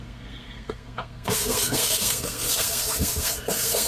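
Hands rubbing a sticky-paper decal flat onto a cardboard pizza box lid: a faint rubbing that starts about one and a half seconds in, after a couple of light ticks.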